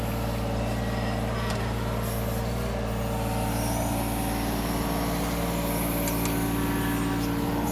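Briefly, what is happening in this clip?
Kobelco SK17SR mini excavator's diesel engine running under load with its hydraulics working the boom and bucket while digging.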